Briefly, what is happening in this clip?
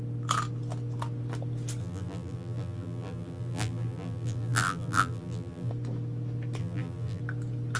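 Cooked crab shell being cracked and picked apart by hand while eating, a scattering of short clicks, crackles and crunches, over a steady low hum.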